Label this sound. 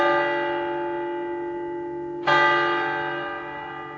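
bell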